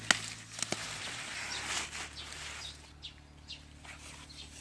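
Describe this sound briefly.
Leaves and plant stalks rustling as a hand grasps and handles them close to the phone.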